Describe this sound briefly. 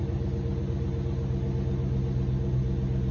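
Dodge Charger Scat Pack's 6.4-litre HEMI V8 idling steadily just after start-up, heard from inside the cabin, its fresh oil already at pressure from starter-only cranking.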